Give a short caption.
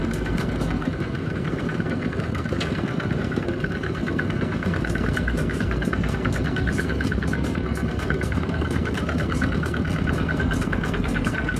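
Single-cylinder diesel engine of a two-wheel walking tractor, a Kubota RT120, running steadily with a rapid, even chugging as it pulls a trailer across a rice field.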